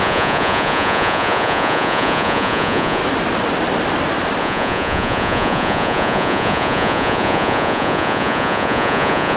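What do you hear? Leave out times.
Sea surf breaking on a rocky shore.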